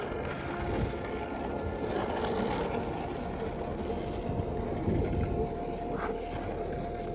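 Longboard wheels rolling over rough asphalt: a steady rumble, with a thin steady hum running under it from about two and a half seconds in.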